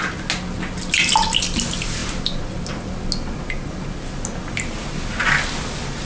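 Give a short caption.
Water dripping and splashing as the wet glass lid is lifted off a Grainfather's stainless steel kettle full of cleaning solution, with scattered small clicks and taps.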